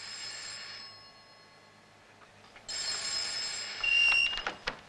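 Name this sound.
telephone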